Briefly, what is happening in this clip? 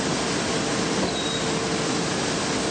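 Steady noise of wool scouring plant machinery running: an even, unchanging hiss with a faint steady hum that drops in and out.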